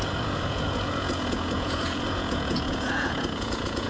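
Dirt bike engine running steadily as the bike rolls along a trail.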